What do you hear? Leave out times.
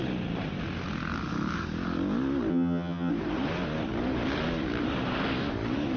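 Motocross bike engine heard from on board, revving up and dropping back over and over as the rider accelerates and shifts round the track.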